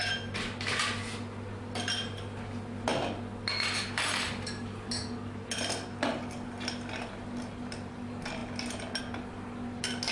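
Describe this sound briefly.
Ice clinking and rattling against glass and metal as a bar spoon stirs ice in a long drink glass to chill it, with irregular clicks and a few louder rattles. A steady low hum runs underneath.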